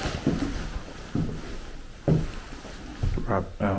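Footsteps on old wooden floorboards, about one step a second, each step making the boards creak and groan.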